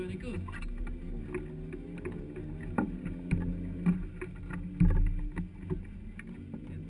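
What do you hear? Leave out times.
Sharp clicks and knocks of a racing car's safety-harness buckles and belts being fastened and adjusted around the driver, heard over a steady low rumble and voices.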